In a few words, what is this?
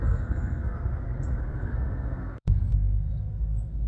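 crow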